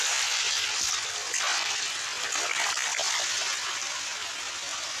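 Shallow running water splashing as a hand grabs into a dense mass of thrashing small fish, with several sharp splashes between about one and three seconds in over a steady rush of water.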